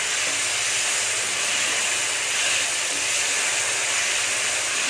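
Vegetable strips of carrot, beans and capsicum sizzling steadily as they stir-fry in a hot nonstick kadai.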